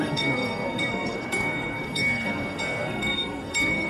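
The Prague Astronomical Clock's bell being struck over and over, about once every two-thirds of a second, each strike ringing on into the next, over the murmur of a crowd.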